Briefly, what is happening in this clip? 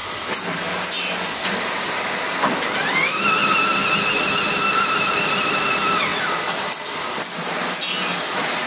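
Toilet paper rewinding machine running through repeated winding cycles.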